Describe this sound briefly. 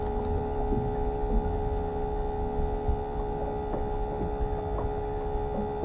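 Bait tank aerator pump giving a steady electric whine, one strong tone with several overtones, over a low rumble and a few faint knocks.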